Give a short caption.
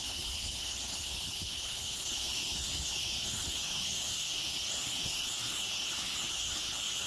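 Steady hiss of a wide fan spray from a pressure-washer gun and wand as it wets vinyl house siding.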